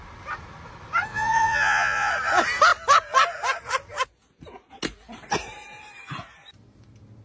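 A dog leaning out of a moving car's window lets out a long, steady, high-pitched yell of about a second and a half, starting about a second in. It is followed by a string of short, sharp sounds over a low road rumble.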